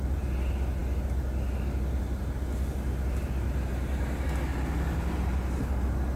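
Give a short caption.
Steady low rumble of a car's engine and tyres on the road, heard inside the cabin through a dashboard drive recorder.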